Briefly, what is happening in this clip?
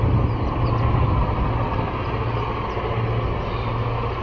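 Transnet Class 35-800 EMD diesel-electric locomotive approaching, its engine running with a low pulsing note that grows louder as it nears.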